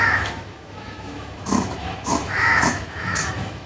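Crows cawing several times in the background, while scissors cut through folded cotton fabric with short snips of the blades.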